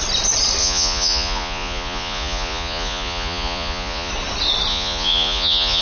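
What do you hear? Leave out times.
Rainforest ambience: several birds calling on and off in short, high, mostly falling chirps over a steady, even background hiss.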